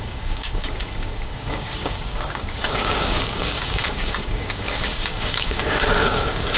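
A Phillips screwdriver driving small screws into a plastic RC servo mount: scattered light clicks and scraping of metal on plastic, with a sharper click about half a second in.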